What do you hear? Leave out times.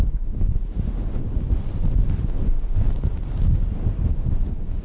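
Fingertips rubbing, scratching and kneading a furry microphone windscreen right on the mic: a dense, low, rumbling rustle that runs on with a couple of brief dips.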